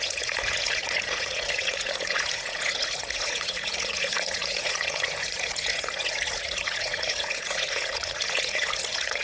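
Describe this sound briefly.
Shallow mountain stream running over a small rock step: a steady splashing trickle, bright, with little deep rumble.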